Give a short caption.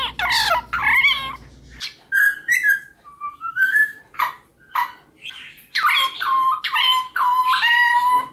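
Superb parrot chattering in short bursts of calls and gliding whistles.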